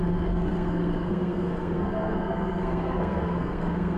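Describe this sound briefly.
A car driving on a town street, heard from inside the cabin: steady engine and road noise.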